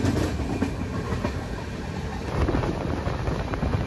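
Passenger express train running at speed, heard from the coach doorway: a loud, steady rumble of the wheels on the track with a rapid, irregular clatter over the rail joints.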